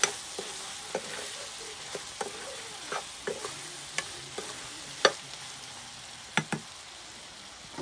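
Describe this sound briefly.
Pork curry sizzling in a steel wok while a metal spoon stirs and scrapes it, with many sharp knocks of the spoon against the pan.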